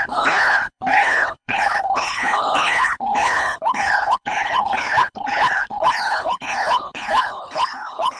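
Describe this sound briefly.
White-breasted waterhen (ruak-ruak) calling.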